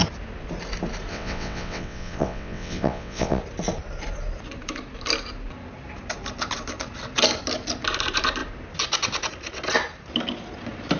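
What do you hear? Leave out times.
A string of sharp clicks, taps and small metal knocks as metal parts and tools are handled on a workbench.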